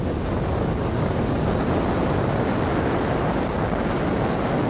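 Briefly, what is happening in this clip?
Steady rushing noise of a car driving along a road: road and wind noise with wind buffeting the microphone.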